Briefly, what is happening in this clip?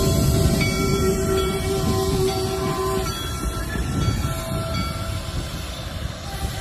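Replica Union Pacific No. 119 4-4-0 steam locomotive running past and pulling away, its wheels and running gear rumbling on jointed rail.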